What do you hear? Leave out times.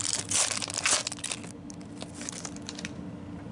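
Foil wrapper of a Marvel Flair trading-card pack crinkling and crackling as it is torn and peeled open by hand.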